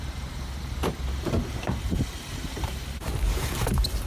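A car door opened from its outside handle, then a few clicks and knocks as someone climbs into the seat. The loudest knock comes near the end, over a low steady rumble.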